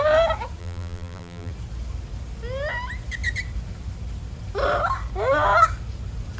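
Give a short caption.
Japanese macaques calling.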